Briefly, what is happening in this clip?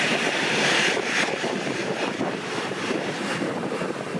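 Boeing 737's twin turbofan engines running at taxi power.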